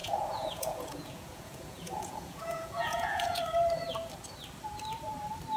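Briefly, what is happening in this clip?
Chickens clucking and a rooster crowing.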